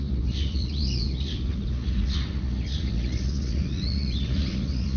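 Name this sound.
cat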